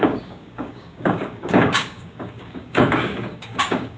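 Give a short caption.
Irregular plastic clicks, knocks and rattles as the casing and parts of a split-type air conditioner's indoor unit are handled and taken apart by hand.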